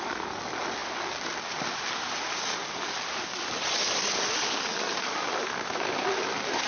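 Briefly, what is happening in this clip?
Steady scraping hiss of skis sliding over packed snow.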